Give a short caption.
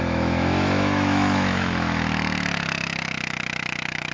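Honda Rubicon 520 ATV's single-cylinder engine running under load as it churns through deep snow on Camso X4S rubber tracks, its pitch rising and falling with the throttle.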